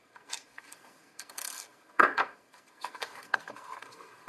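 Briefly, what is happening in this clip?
A hand screwdriver backing screws out of a plastic thermo-electric dehumidifier housing: fine rapid squeaky ticking of the turning screws, broken by sharp clicks and knocks of the tool and parts.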